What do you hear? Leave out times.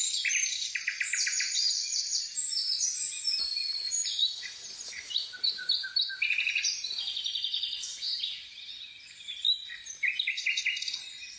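Songbirds singing: a continuous stream of overlapping rapid trills and high chirps, with short lulls between bursts.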